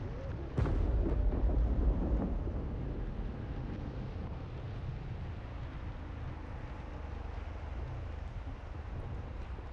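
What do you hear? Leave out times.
Heavy rain hissing steadily.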